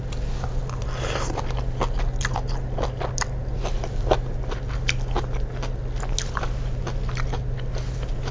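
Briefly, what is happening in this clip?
Close-miked chewing and biting of stir-fried bean sprouts and tofu, with many small crunchy clicks, plus light clicks and scrapes of a plastic fork in a plastic food tub. A steady low hum runs underneath.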